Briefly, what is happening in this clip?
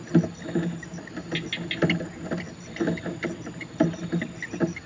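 Heron chicks begging in the nest as they are fed.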